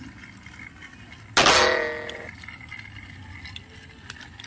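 A single loud metallic clang about one and a half seconds in, ringing on and dying away over about a second. Faint small clicks of a plastic toy train being handled as its batteries are fitted.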